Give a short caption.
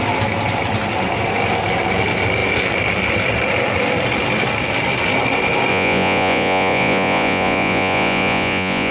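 Jouef HO-scale 140 C model steam locomotive running along the track with its train of wagons: a steady small-motor whir with a faint high whine, plus wheels rolling on the rails.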